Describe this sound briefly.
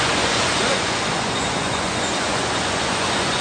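Steady wash of breaking surf.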